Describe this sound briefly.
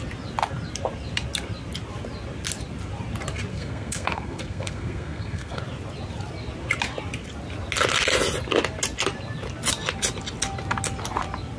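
Close-up eating sounds: cooked crab shell cracked and meat pulled apart by hand, with chewing, mouth clicks and finger sucking. Many short clicks throughout.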